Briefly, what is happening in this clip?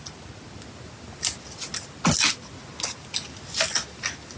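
Foam adhesive pads being peeled and pressed onto the back of a paper cut-out: scattered faint clicks and crackles, a few sharper snaps among them.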